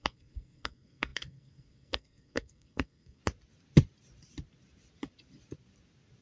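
Silicone pop-it fidget toy having its bubbles pressed in one by one with a finger: a string of short, soft pops, roughly two a second, with a quick run of three about a second in and the loudest pop about three and a half seconds in.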